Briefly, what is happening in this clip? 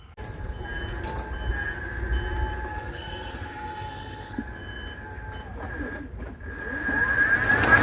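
A Ryobi 480e 48-volt electric riding mower drives on concrete.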